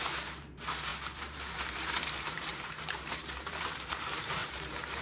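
A sheet of aluminium foil crinkling and crackling as it is handled and spread over a baking dish to cover it, with a brief pause about half a second in.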